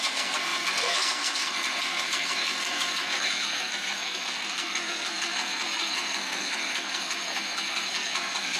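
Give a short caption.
Husqvarna chainsaw running continuously while cutting logs on a dull chain, the engine note dipping and climbing back several times.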